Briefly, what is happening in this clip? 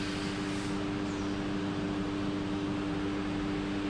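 HOMAG CENTATEQ CNC router's spindle and extraction running with a steady hum.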